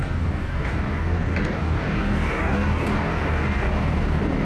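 A motor engine running steadily with a low hum, among street traffic noise, with a few light clicks.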